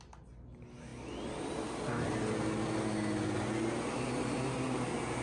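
Miele vacuum cleaner switched on: two short clicks, then the motor spins up with a rising whine over about a second and settles into a steady run.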